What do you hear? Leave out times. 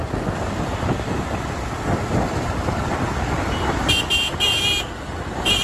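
Road and wind rush from riding in traffic, with short vehicle horn toots.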